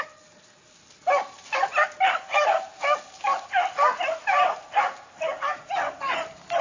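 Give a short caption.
A pack of beagles baying in chorus while running a rabbit, several hounds overlapping in quick, pitched bawls.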